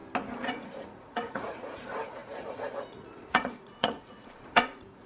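A wooden spoon stirring diced onion and garlic sautéing in butter in a nonstick frying pan, scraping and knocking against the pan with several sharp taps, the loudest near the end.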